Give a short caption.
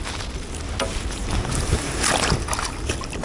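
Lake water lapping and sloshing at the shore.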